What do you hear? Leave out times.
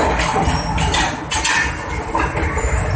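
Passenger coaches of a departing train rolling past on the rails, with the wheels clicking and clacking irregularly over a low rumble.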